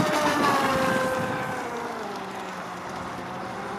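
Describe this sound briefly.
Proboat Shockwave 26 RC speedboat's 3300kv brushless electric motor whining, its pitch rising and falling with the throttle, over the hiss of water from the hull.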